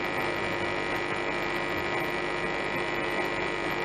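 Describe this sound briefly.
Steady electrical hum with a few fixed tones over a low hiss, with a faint tick or two.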